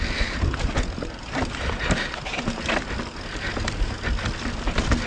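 Mountain bike rolling down a rough dirt trail: steady tyre and riding noise with frequent clatter and knocks as the bike goes over bumps.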